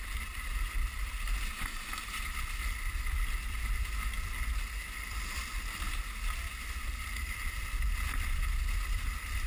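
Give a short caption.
Dog sled runners sliding over packed snow, a steady rushing scrape, with wind buffeting the sled-mounted microphone as a low rumble.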